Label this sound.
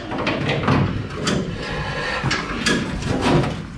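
wrench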